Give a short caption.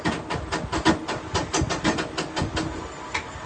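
FDM 3D printer's stepper motors and print head running in rapid, jerky short moves while tracing non-planar contour paths over a domed part.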